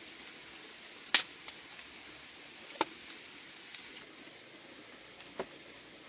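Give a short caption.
Sharp clicks and taps of wooden chopsticks knocking on a split bamboo tube as small fish are picked out onto a banana leaf, over a wood fire crackling.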